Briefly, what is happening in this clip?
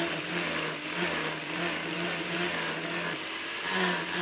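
Angle grinder with a grinding disc grinding the blade of an axe head forged from leaf-spring steel.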